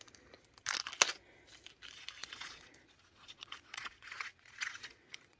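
Small clear plastic zip-top bag crinkling as it is pulled open and handled, in irregular rustles with a sharp crackle about a second in.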